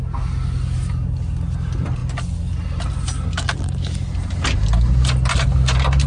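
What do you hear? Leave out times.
A used Chevrolet 5.3L V8 in a 2006 Silverado pulling away on a test drive.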